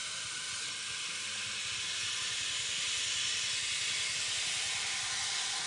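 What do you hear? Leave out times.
A red-hot metal ball hissing and sizzling as it melts down through ice in a glass, boiling the meltwater into steam.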